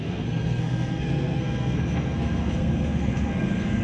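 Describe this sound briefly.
Double-deck commuter train rolling past with a steady low locomotive engine hum and the rumble of its wheels.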